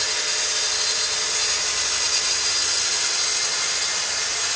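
Track saw on a guide rail running steadily as its blade cuts along a composite decking board.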